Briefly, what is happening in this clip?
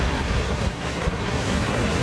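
Freight cars of a long CN freight train rolling steadily past at about 19 mph, a continuous loud rumble of wheels on rail.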